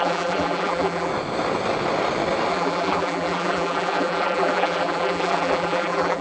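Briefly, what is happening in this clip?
Handheld cylinder gas torch burning with a steady rushing hiss, its sound shifting a little now and then as the flame is moved along welded steel jig rails. The rails are being heated to relieve the stress from tack welding.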